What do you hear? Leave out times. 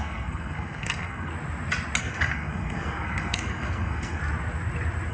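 A hand squeezing and mashing chopped green chillies, onion and garlic in tamarind water in a stainless steel bowl: soft wet squishing with several light clicks of fingers against the steel.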